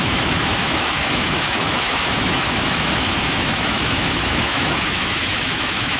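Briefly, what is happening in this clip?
Plasma cutter cutting stainless steel sheet: a steady, loud hiss of the arc and its air jet.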